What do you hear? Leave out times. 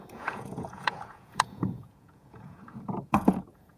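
Irregular clicks, knocks and thumps of fishing tackle and pliers against a plastic kayak hull while a small barracuda is pulled alongside and gripped with fishing pliers.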